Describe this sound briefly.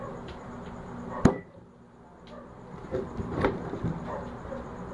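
Kitchen knife cutting through crispy fried chicken on a plastic cutting board, with the crackle of the crisp skin giving way under the blade.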